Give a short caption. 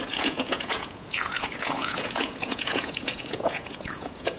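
Close-miked eating: biting into lobster meat with green papaya salad and chewing it, a dense run of irregular crunches.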